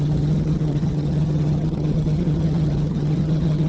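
Ultralight trike's engine and pusher propeller running at full takeoff power: a loud, even drone that holds one steady pitch.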